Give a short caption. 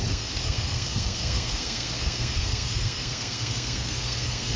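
Thunderstorm wind and rain: a steady hiss with low, gusty rumbling from wind buffeting the microphone.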